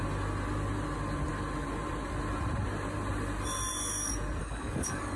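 TX-60A drill bit grinder's motor and grinding wheel running with a steady hum while a large drill bit's cutting edge is ground. There is a brief harsher hiss of grinding about three seconds in, then a few faint ticks near the end.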